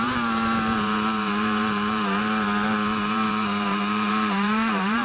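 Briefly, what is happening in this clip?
Two-stroke chainsaw running at high throttle while cutting into a tree trunk. Its pitch sags and recovers again and again as the chain bogs in the cut.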